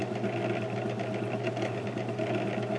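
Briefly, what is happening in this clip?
Vintage Sears Kenmore belt-drive washing machine in its spin cycle: the motor, belt drive and spinning tub give a steady hum and whir. The owner suspects a transmission or wig-wag fault, with the agitator seeming to agitate while it spins.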